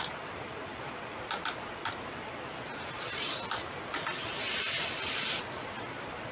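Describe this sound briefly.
Steady hiss from the microphone, broken by a handful of sharp single clicks at the computer.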